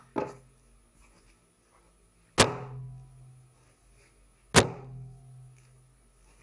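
Wet bread dough slapped down hard onto a wooden worktop twice, about two seconds apart, each a sharp slap with a short low ring after it. Two lighter taps come just before. This is slap-and-fold kneading of a sticky, high-hydration dough to build its gluten.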